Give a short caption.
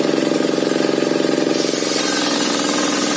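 Engine-driven circular sawmill (serkel) ripping a waru log: a steady engine drone under the hiss of the blade cutting.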